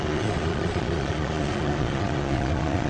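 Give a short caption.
Vertical milling machine running with a steady hum of several held tones.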